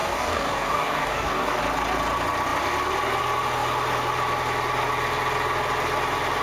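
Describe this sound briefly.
Motorboat engine running steadily as the boat moves along the river, its note shifting slightly a couple of times.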